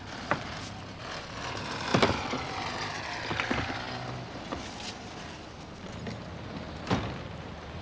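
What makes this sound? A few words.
car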